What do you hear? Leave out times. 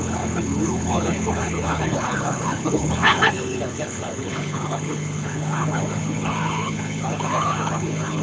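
An offroad vehicle's engine idling under overlapping crowd chatter.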